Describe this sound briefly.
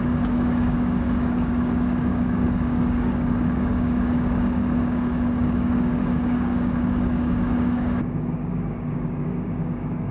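Diesel engines of fire engine and ambulance idling, a loud steady hum over the hiss of heavy rain.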